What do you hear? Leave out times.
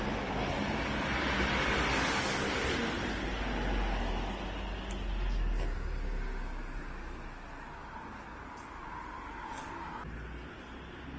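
Street traffic: several cars pass one after another, each a swell of engine and tyre noise that rises and fades.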